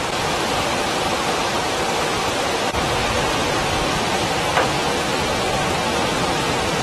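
Steady hiss of rain falling during a night thunderstorm. It cuts out for a moment about two and a half seconds in, and its high part drops away just before the end.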